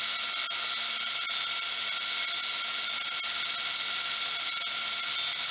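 Heretic 2" x 72" belt grinder running free in reverse, with its variable-speed (VFD) motor driving the abrasive belt. It makes a steady whine over a loud hiss. The belt is tracking steadily.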